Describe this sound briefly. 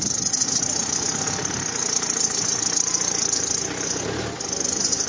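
Off-road competition 4x4's engine revving up and down as the vehicle crawls up a steep dirt slope, its pitch rising and falling. A high hiss comes and goes over it several times.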